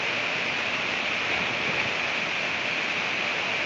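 Steady hiss with no other sound: the noise floor of a headset microphone, with no one speaking into it.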